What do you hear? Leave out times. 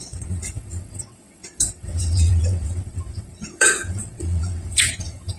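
Close-miked eating sounds: chewing and mouth noises on a mouthful of spicy minced-pork larb. A spoon and fork clink and scrape against a plate in sharp clicks now and then.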